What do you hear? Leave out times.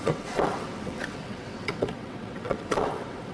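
Sharp knocks and clunks of hard plastic parts: fork-strap blocks being set and pressed into the base of an upturned polypropylene pallet box.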